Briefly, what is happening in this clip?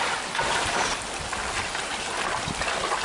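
Steady rain falling in a thunderstorm, with an even patter and scattered louder drips and splashes of water.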